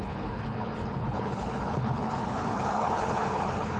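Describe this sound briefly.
Steady road and engine noise inside a car's cabin while it travels at freeway speed.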